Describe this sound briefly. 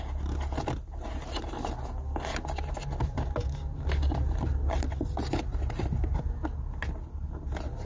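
Fingers scraping and clicking against the plastic cabin-filter housing and dashboard trim of a Peugeot 3008: scattered scrapes and sharp plastic clicks over a low steady hum.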